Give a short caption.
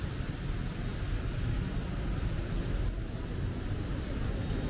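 Steady noise of busy city street traffic, mostly a low rumble with a hiss on top and no single event standing out.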